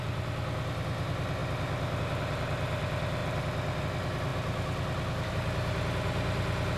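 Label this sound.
tractor engine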